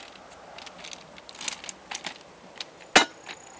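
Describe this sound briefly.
Scattered knocks, clanks and rattles of a bamboo train being taken apart by hand: steel wheel axles lifted off the rails and the engine lifted off the bamboo slat platform, with footsteps on the track ballast.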